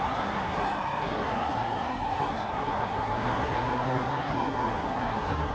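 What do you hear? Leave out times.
City street traffic.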